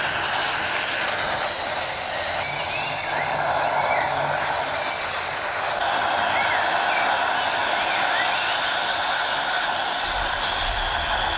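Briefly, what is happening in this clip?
Steady outdoor ambience: an insect chorus shrilling in several high, steady tones over an even hiss, with the mix changing abruptly a few times.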